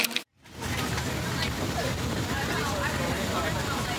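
Steady rumble and road noise inside a vehicle travelling at highway speed, starting suddenly after a cut about half a second in. Faint voices sit under the noise.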